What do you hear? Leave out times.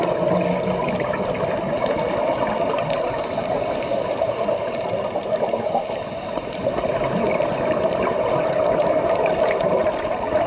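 Underwater scuba sounds: regulator breathing and exhaled bubbles gurgling, a steady watery rush that swells and eases, with a few faint clicks.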